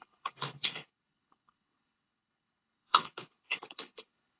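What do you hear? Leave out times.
Computer keyboard keys clicking in short bursts of typing, with silent pauses between.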